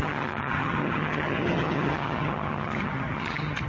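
Wind buffeting the microphone: an uneven rumble that eases about two seconds in, with a few faint clicks near the end.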